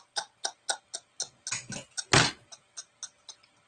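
A rapid series of light, sharp clicks, about four a second, with one louder thump about two and a half seconds in and a few scattered clicks after it.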